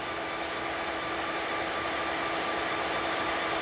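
Diesel-electric locomotives running close by, a steady engine drone with a fixed whine, growing gradually louder.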